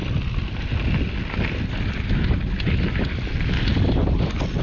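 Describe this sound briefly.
Wind rushing over a GoPro's microphone as a mountain bike rolls down a dry dirt trail: a steady low rumble of knobby tyres on dirt, with scattered sharp clicks and rattles from the bike.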